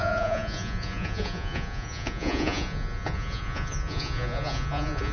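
Corded electric hair clippers running with a steady buzz while cutting hair, and short clucking calls of chickens in the background.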